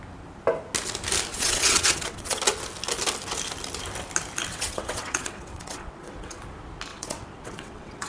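Caramel-coated popcorn poured into a paper-lined pot: a dense rattle of light clicks and paper rustle starting about half a second in, thinning to scattered clicks as the last pieces drop.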